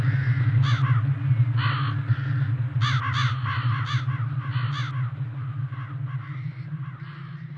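Crows cawing again and again over a low, steady drone, the whole fading out near the end.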